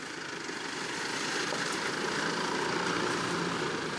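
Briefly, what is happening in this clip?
A motor vehicle's engine running steadily amid outdoor traffic noise.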